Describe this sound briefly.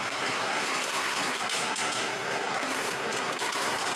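Groceries and plastic packaging being handled at a supermarket checkout, with irregular clicks, knocks and clatter on the counter and a couple of short beeps.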